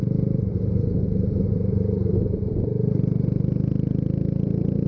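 Yamaha Factor 150's single-cylinder four-stroke engine running while the motorcycle is ridden, a steady engine note that takes on an even pulsing from about three seconds in.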